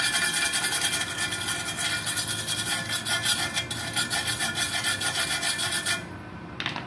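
Steel wire brush scrubbed rapidly back and forth over a fresh gasless MIG weld bead on thin galvanized sheet steel, a harsh rasping scratch of many quick strokes that stops about two-thirds of the way through.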